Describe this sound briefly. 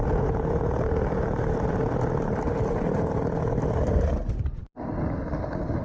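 Small hard wheels rolling fast over a paving-stone sidewalk: a loud, continuous rumbling rattle.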